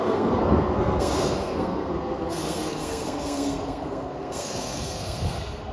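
Keihan electric train moving past an underground station platform. A steady rumble of wheels and running gear eases slowly, broken by three bursts of hiss, and ends in a short low thump right at the end.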